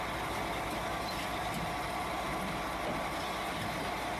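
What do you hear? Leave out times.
Large crawler bulldozer's diesel engine running steadily, its pitch holding nearly constant, as the machine is driven on a lowboy trailer's deck.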